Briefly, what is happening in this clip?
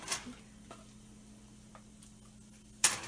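Kitchen clatter: dishes and utensils knocking and clinking a few scattered times.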